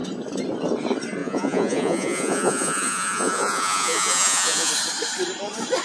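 Electric ducted-fan jet model (a Freewing Yak-130 with a 70 mm EDF) flying by, its fan whine sliding gently down in pitch as it passes, with faint voices underneath.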